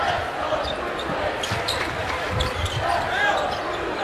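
Arena crowd noise during live play of a college basketball game, with faint knocks of the ball being dribbled on the hardwood court.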